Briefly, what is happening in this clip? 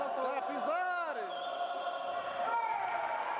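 Sounds of a basketball game in a reverberant sports hall: the ball bouncing on the court, sneakers squeaking in short sweeps, and players and spectators calling out.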